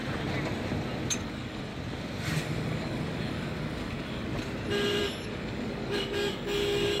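Road noise from inside a moving vehicle, with a vehicle horn honking in the second half: one short honk, two quick ones, then a longer one. A sharp click about a second in.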